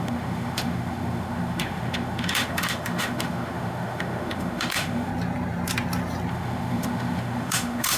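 Lego-brick rubber-band rifle being handled and loaded: about half a dozen sharp plastic clicks and snaps, spread out, the loudest pair about seven and a half seconds in, over a steady low hum.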